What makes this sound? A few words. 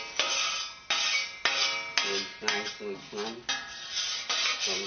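brush on tray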